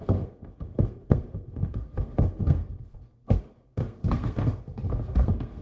Sound effects > Objects / House appliances
plastic boxes handling and tweaking
Tweaking and moving an empty plastic box inside a larger plastic box. Recorded with Zoom H2.
plastic, box, tweaking